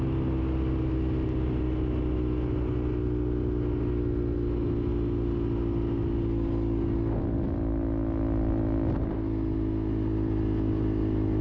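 ATV engine running at a steady, even speed.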